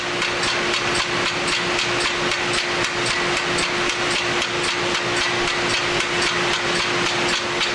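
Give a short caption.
Air-operated double-diaphragm pump feeding syrup through a filter press.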